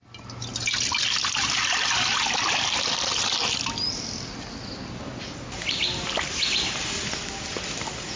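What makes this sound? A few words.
pouring water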